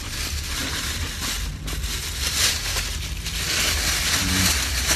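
Thin white plastic takeout bag rustling and crinkling as it is handled and lifted up, the crinkling growing denser in the second half.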